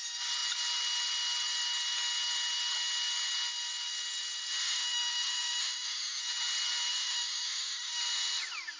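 Table saw running at a steady whine while cutting sheet plywood, the blade hissing through the wood. About eight and a half seconds in, the saw is switched off and its whine falls in pitch as the blade spins down and fades out.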